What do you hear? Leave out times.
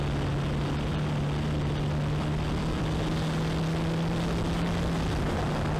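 2005 Dodge Neon sport compact race car's 2.0-litre single-cam four-cylinder engine running hard under load, heard from inside the car over a loud rush of wind and dirt-track noise.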